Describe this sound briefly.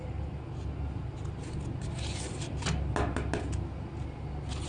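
Plastic toy car being handled and taken apart by hand: scattered clicks, rattles and knocks of plastic parts, with small screws and tools set down.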